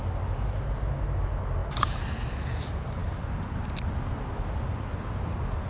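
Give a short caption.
A baitcasting reel casting.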